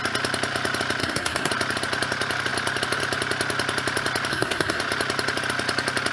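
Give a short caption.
1954 Honda Cub Type F's 50 cc two-stroke single-cylinder clip-on engine running at a steady idle.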